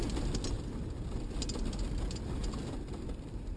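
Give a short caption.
Off-road vehicle driving fast on a gravel desert track, heard from inside the cabin: a loud, steady rumble of tyres and drivetrain, broken by a few sharp knocks.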